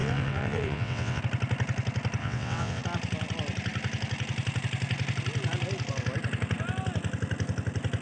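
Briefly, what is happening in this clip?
A small engine running steadily with a fast, even pulse, and faint voices now and then.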